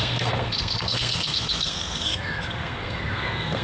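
A quick run of clicks running into a rasping hiss for about a second and a half, from a small black canister handled at the table, with birds giving short falling chirps in the background.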